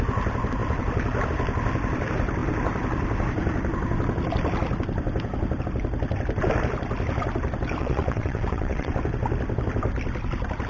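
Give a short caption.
Wind rumbling on the microphone over a steady wash of small waves against breakwater rocks.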